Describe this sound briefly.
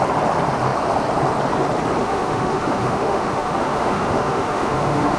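Swift river current rushing, a steady even noise of fast-flowing water.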